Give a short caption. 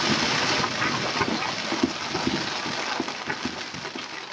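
Aerial fireworks crackling.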